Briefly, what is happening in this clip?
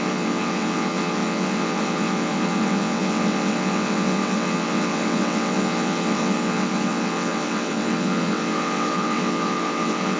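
Metal lathe running with a steady hum while a clamp-style knurling tool's wheels roll against the turning workpiece, knurling it.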